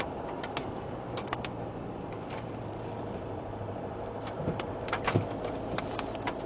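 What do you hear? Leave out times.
Inside the cabin of a SsangYong All New Rexton on the move: a steady low engine and road hum.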